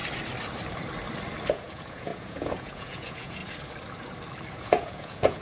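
Small flour dumplings (spinners) dropped one at a time into a pot of simmering liquid: several short plops over a steady bubbling hiss, the loudest about one and a half seconds in and two more close together near the end.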